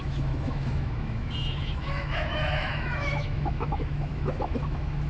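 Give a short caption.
Aseel chickens calling.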